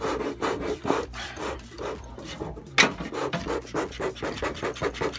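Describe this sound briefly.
Beekeeper's smoker bellows squeezed over and over, each squeeze a breathy puff of air driven through the smouldering wood chips to stoke the smoke.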